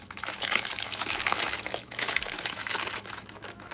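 Plastic cookie sleeve of Oreo Thins crinkling and rustling as it is pulled out of its cardboard box and handled, with irregular crackles throughout.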